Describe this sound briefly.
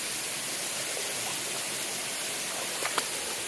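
Steady rush of water from a waterfall and the stream below it, an even hiss with no breaks.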